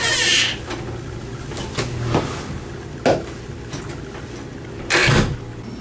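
Interior door opened by its doorknob: a brushing swish as it swings open, then a few sharp clicks, and a louder thump a little after five seconds in.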